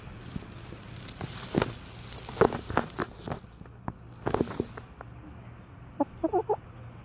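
Dust-bathing hens clucking softly in short, scattered calls, with a quick run of wavering notes about six seconds in.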